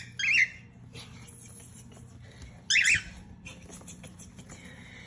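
Cockatiels squawking angrily: two short harsh screeches under half a second in, then a louder one about two and a half seconds in, with faint chirps between.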